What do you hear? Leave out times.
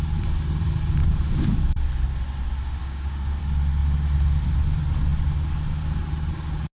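Car engine and road noise heard from inside the cabin while driving: a steady low rumble.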